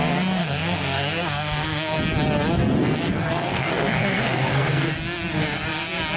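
Several motocross dirt bikes racing round a dirt track, their engines revving up and down over one another as riders work the throttle through the course.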